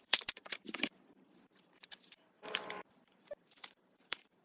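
Dry wooden sticks and branches being snapped and broken: a quick run of sharp cracks in the first second, then scattered single snaps and clicks.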